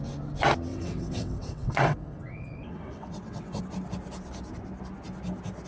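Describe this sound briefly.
Kitchen knife cutting an orange on a wooden cutting board.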